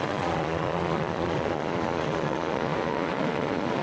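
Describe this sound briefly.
Several superstock race cars' V8 engines running hard together in a race, their overlapping engine notes rising and falling as the drivers throttle up and ease off.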